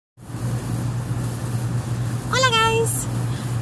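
Outdoor air-conditioning unit running close by with a steady low hum and rushing noise, really loud, starting about half a second in, with wind on the microphone.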